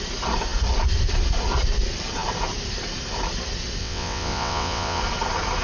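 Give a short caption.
Water spraying from a garden hose nozzle into a bucket of car wash soap, frothing it into suds.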